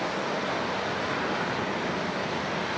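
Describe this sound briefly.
Jet airliner engines running: a steady, even roar.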